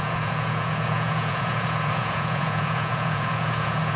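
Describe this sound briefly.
John Deere combine harvester working a barley field: a steady machine drone from its engine and threshing gear, growing slowly louder as it comes closer.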